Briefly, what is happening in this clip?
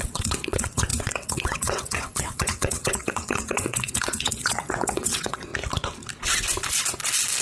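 Close-miked ASMR trigger sounds: dense, rapid clicking and crackling.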